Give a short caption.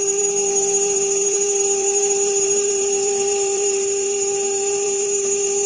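CNC router spindle at 12,000 RPM driving a 3 mm carbide end mill through half-inch polycarbonate. It makes a steady whine with a strong high hiss of cutting, swelling and easing only slightly.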